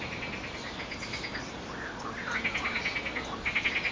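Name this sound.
animal calls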